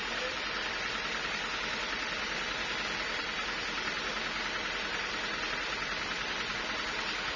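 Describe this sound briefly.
Homemade band sawmill running steadily without cutting: its engine and moving blade make a constant mechanical hiss and hum with no change in level.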